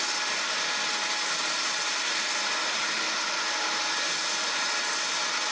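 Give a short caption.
Jet engines of a Lockheed C-5M Super Galaxy running steadily.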